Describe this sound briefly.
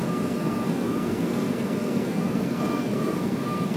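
Steady cabin noise inside a Bombardier CRJ1000 regional jet descending with its flaps extended: a broad rumble of airflow and the rear-mounted General Electric CF34 turbofans, with a steady thin whine above it.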